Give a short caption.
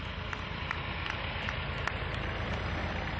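Vintage tractor engines running at low revs as tractors drive past one after another, a steady low engine note with scattered sharp ticks.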